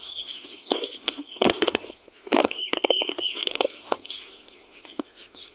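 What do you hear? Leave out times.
Small birds chirping.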